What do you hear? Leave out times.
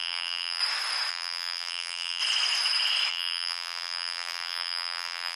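Night insect chorus of tropical crickets: one steady, high, unbroken trill.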